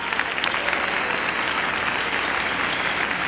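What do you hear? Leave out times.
Theatre audience applauding.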